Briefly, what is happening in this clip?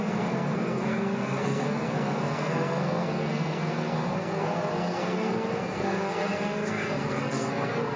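A pack of 1600cc autocross cars racing on a dirt track, several engines revving up and down at once as they slide through a corner.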